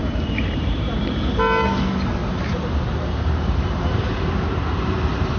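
A vehicle horn gives one short toot about one and a half seconds in, over a steady low rumble.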